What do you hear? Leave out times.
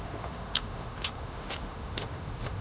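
A person chewing and crunching food.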